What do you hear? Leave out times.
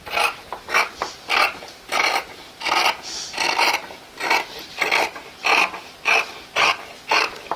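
Dressmaking shears cutting through a double layer of fabric.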